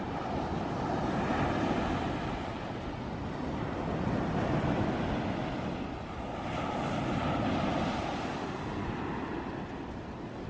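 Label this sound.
ocean waves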